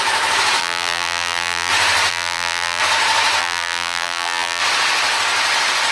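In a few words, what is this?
motorcycle engine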